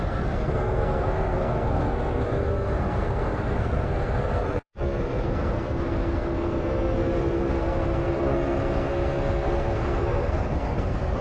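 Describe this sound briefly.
Scooter engine running under way at road speed, its note rising and falling with throttle and gear changes, over steady wind roar on the microphone.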